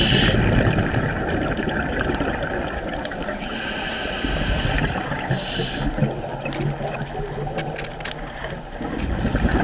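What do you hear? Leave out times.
Scuba diver breathing underwater through a regulator: short hissing inhalations alternate with longer bubbling exhalations.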